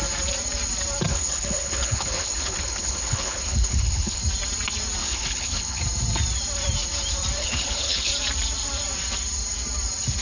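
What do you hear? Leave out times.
Forest insects: a steady high-pitched insect drone, with lower buzzing that wavers up and down in pitch over it and a few faint clicks.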